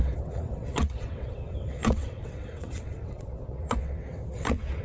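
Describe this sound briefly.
Kobalt 14-inch camp axe with a hickory handle chopping into a thin branch lying on a stump.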